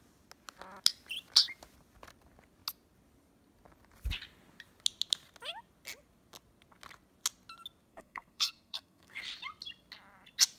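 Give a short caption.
Budgerigar chattering: a string of short chirps, sharp clicks and soft warbled notes, with a few quick rising whistles and brief pauses between bursts.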